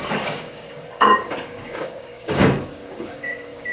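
Kitchen cupboard doors being opened and knocked shut: a few short knocks and thuds, the sharpest about a second in. A few short high beeps follow near the end.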